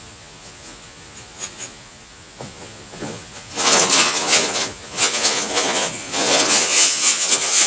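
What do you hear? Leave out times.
Paper towel rustling and crinkling as a small metal engine part is wiped clean.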